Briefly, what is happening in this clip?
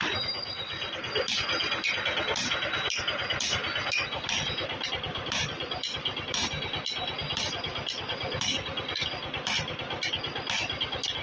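Hammer blows forging a hatchet head held in tongs on a steel block anvil, each strike ringing.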